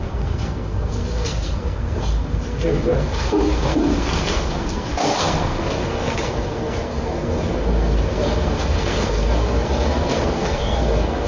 Poznan, Lazarz district, main post office - waiting room of a customs office
a few business customers clearing customs and picking up their parcels. clerk stamping documents. very intriguing sounds of scanning/sorting machinery and conversations coming from a room with no access behind a wall.